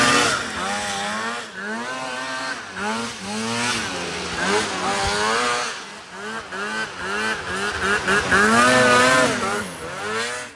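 Two-stroke snowmobile engine revving up and down over and over, its pitch rising and falling in quick arches about twice a second, with a longer, louder rev near the end before it drops off.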